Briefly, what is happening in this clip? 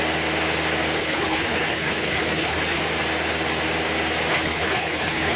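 Light airplane's engine and propeller droning in cruise, heard from inside the cabin: a steady, even drone of constant pitch over a rushing hiss of airflow.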